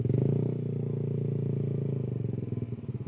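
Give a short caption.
Yamaha NMAX 155 scooter's single-cylinder four-stroke engine idling through an aftermarket F2Racing exhaust, with a fast, even pulse.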